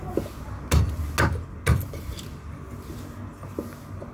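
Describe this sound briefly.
A heavy iron blade chopping and shaving a small piece of wood held on a wooden chopping block. The strikes are sharp and irregular, often two to four in quick succession, with short pauses between.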